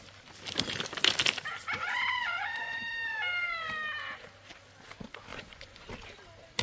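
A rooster crowing once, a long call of about two seconds that steps up and falls away at the end. It is preceded about half a second in by a short burst of knocking.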